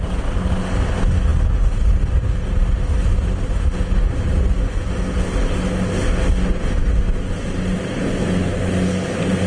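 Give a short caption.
Combine harvester's diesel engine running steadily under load while it cuts and threshes standing rice, a constant low drone with an even hum.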